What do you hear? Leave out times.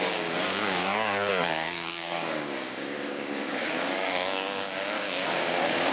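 Dirt bikes racing, their single-cylinder engines revving hard, the pitch climbing and dropping again and again as the throttle is worked.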